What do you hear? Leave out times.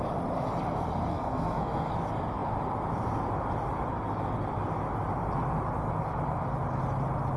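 Steady, loud rumbling noise with a low droning hum underneath, unchanging throughout.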